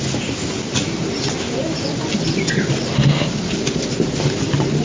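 Hands kneading bread dough on a wooden board: faint soft pressing and patting sounds, with one heavier thump about two and a half seconds in.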